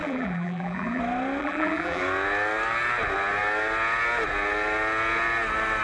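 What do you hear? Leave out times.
2008 Yamaha R6 inline-four race engine heard from on board.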